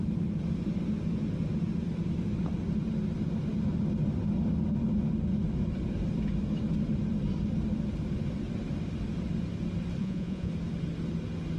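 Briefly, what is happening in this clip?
Inside the cabin of a Boeing 737-800 taxiing, its CFM56-7B engines running at low taxi power: a steady low hum over a rumbling noise.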